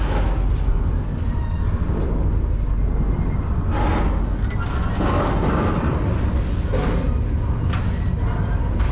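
Freight train rolling, heard from on board: a steady low rumble with several louder surges of noise.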